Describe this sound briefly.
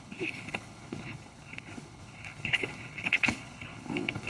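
Light handling sounds.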